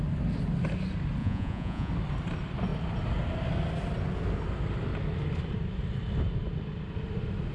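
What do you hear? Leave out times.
A vehicle engine running over a steady low rushing noise, its hum wavering up and down in pitch.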